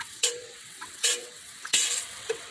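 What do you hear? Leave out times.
Metal ladle clinking and scraping against a steel pot and tin cans as sauce is scooped out.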